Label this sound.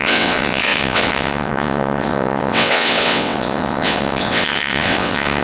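metal parts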